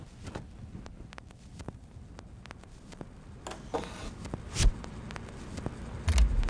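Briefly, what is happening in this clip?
Vinyl records being handled: sleeves shuffled through a plastic crate and a record lifted out and laid on a Numark portable turntable, with scattered clicks and crackle throughout.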